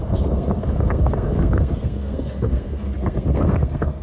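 Pressurised air blowing off through a vacuum tanker's discharge hose as the tank's pressure bleeds down: a steady low rush with irregular crackling, mixed with wind buffeting the microphone.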